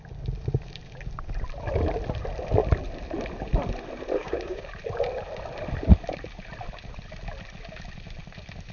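Muffled water gurgling and swirling around an underwater camera housing as a spearfishing diver swims, with low rumbles and a few dull knocks, the sharpest about five and a half seconds in.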